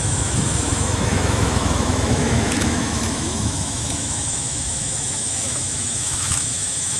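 Steady outdoor background noise: a low rumble with a hiss over it, the high part of the hiss stopping about half a second in.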